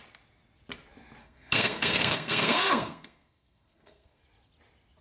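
A hand-held power tool runs in one loud burst of about a second and a half, starting about two seconds in. Its pitch rises and falls near the end. A couple of light clicks come before it.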